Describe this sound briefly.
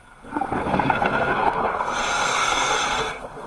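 Scuba diver breathing underwater through a regulator.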